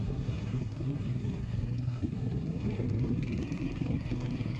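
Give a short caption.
A small engine running at a steady speed while under way, with a rushing noise of wind or water over it.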